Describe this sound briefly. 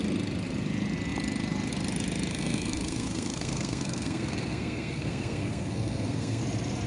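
A steady mechanical rumble like a running motor.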